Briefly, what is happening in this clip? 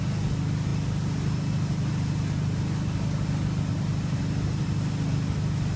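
Tow boat's engine running at a steady speed, a constant low drone, with the rush of water from the wake over it.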